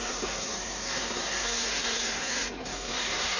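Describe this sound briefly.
Gravity-feed airbrush spraying paint.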